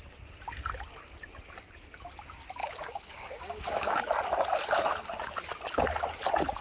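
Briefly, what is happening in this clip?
Hands sloshing and splashing in shallow muddy water, with wind rumbling on the microphone.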